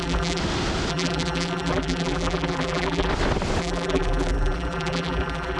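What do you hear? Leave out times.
Steady drone of a Raj Hamsa X-Air Hanuman ultralight's engine and propeller heard from inside its open cockpit, buried in heavy wind rush over the microphone.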